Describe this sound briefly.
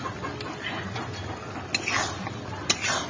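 A metal spatula stirs thick curry in an iron karai, scraping the pan.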